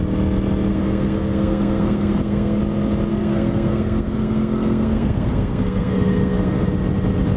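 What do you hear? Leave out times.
Sport motorcycle engine running at road speed.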